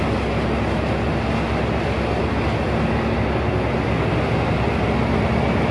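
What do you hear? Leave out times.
Austal 40m high-speed catamaran's diesel engines and waterjets running steadily as it pulls away from its berth.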